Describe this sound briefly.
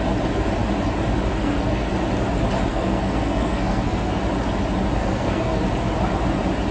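Steady roar of commercial kitchen equipment, the exhaust hood and range running.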